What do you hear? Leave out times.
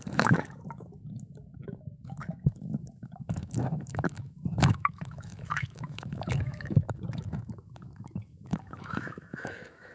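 Water sloshing and gurgling around a camera dipping under the surface, heard muffled from underwater, with a run of sharp splashes and knocks.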